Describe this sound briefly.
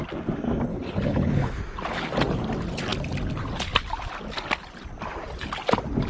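Water sloshing and splashing around a plastic kayak in shallow water, with scattered knocks and clatters of fishing gear being handled on the hull, and some wind on the microphone.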